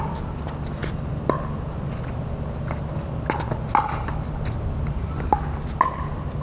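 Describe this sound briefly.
Pickleball rally.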